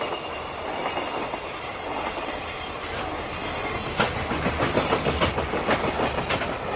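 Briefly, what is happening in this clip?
Freight train of Koki 106 container flatcars rolling past, wheels clattering in a steady clickety-clack over the rail joints amid continuous wheel-on-rail rumble, with a few sharp clicks.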